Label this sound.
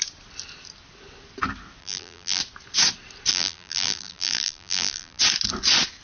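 spray can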